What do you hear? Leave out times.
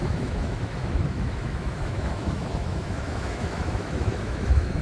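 Strong wind buffeting the microphone in gusts, a low rumble, over the wash of small waves breaking on a sandy beach.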